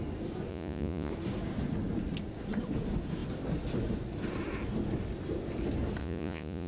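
Inside a moving passenger train carriage: the steady rumble of the coach running along the track, with the occasional click of the wheels over rail joints. It fades in quickly at the start.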